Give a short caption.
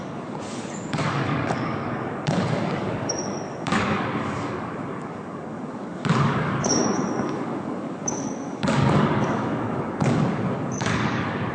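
Basketball bouncing on a hardwood gym floor, about a dozen sharp bounces, sometimes in quick pairs, each with a long echo in the big gym. Short high sneaker squeaks come between them as the player pivots.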